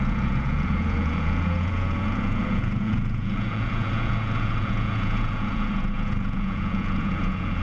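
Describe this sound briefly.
Motorcycle engine running at speed with wind noise over the microphone.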